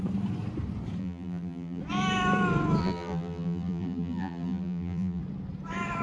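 A street cat meowing twice. Each meow lasts about a second and drops a little in pitch at the end; the second comes near the end.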